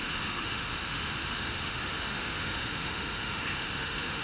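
Bridal Veil Falls at Niagara heard close up from its base: a steady, dense rush of falling water and spray with no letup.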